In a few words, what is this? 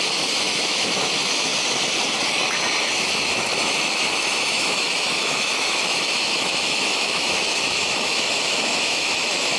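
camping stove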